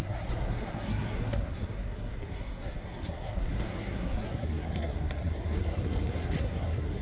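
Cab interior of a 1991 Tioga Class C motorhome driving slowly through town: a steady low engine and road rumble.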